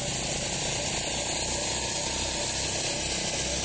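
Small quad bike (ATV) engine running steadily, a rapid even putter.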